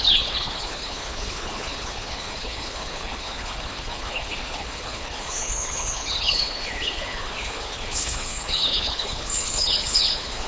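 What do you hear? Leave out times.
Birds chirping in the background.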